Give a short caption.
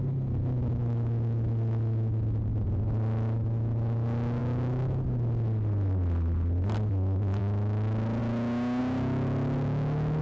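Fisher Fury kit car's engine heard loud from on board in the open cockpit while lapping.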